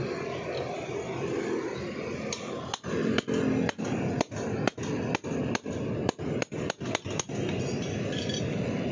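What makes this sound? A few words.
wrench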